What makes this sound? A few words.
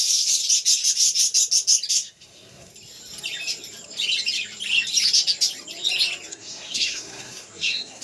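budgerigar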